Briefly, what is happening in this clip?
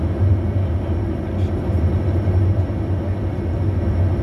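Steady cabin noise inside a Bombardier Challenger 350 business jet descending to land: a constant low roar from its rear-mounted turbofan engines and the air rushing past, with a faint high steady whine above it.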